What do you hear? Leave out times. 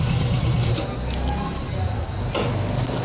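Motorcycle engine running steadily at low revs as the bike rides up and stops.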